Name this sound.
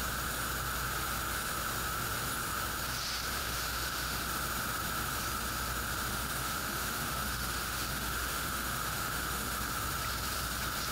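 room tone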